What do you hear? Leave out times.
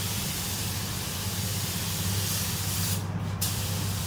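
Gravity-feed compressed-air spray gun hissing steadily as it sprays metallic paint.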